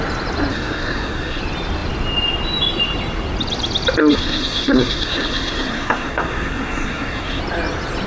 Summer Wetland, Ellen Brown Lake Road. Pictou County, Nova Scotia
Just before sunrise a wetland comes alive with the morning chorus. In the distance a river flows.
World Listening Day
NS, Canada, July 2010